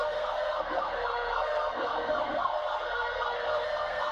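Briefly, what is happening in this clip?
Fire engine siren being tested through its tones.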